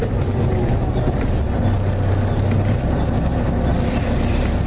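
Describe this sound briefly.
Inside a moving Volvo B7TL double-decker bus: the Volvo D7C six-cylinder diesel and drivetrain running with a steady low drone.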